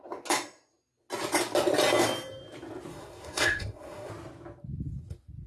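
A metal serving dish being set down and handled on a table: a few sharp clicks, a clattering scrape, and a sharp knock about three and a half seconds in that rings briefly.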